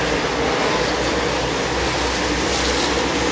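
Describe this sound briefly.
A field of dirt late model race cars running laps on a dirt oval, their V8 engines blending into one steady, loud drone.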